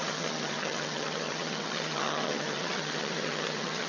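Muddy floodwater rushing steadily down a normally dry riverbed in flash flood: an even, unbroken wash of water noise.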